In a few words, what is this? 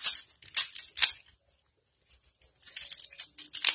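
knife cutting herbs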